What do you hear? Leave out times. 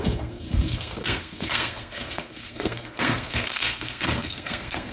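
Picsil gym chalk blocks, plain and dyed, being crushed and crumbled by hand in a box of chalk rubble: dry, irregular crunches and crackles, many in quick succession, with softer rustling of loose chalk between them.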